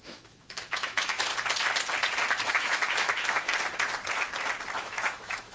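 Audience applauding. The applause starts about half a second in and dies away near the end.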